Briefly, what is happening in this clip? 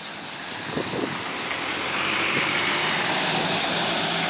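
City buses' diesel engines running as the buses pass close, turn and pull away, with tyre noise on wet pavement, in several short takes split by brief drop-outs to silence.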